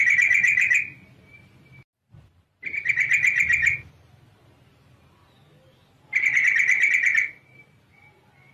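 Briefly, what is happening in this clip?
Female yellow-vented bulbul (trucukan) calling.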